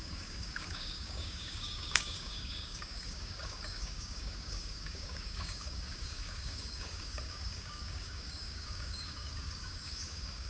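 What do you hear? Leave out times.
Outdoor ambience of insects droning steadily at a high pitch over a low rumble.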